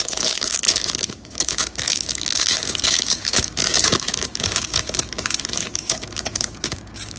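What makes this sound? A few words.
foil wrapper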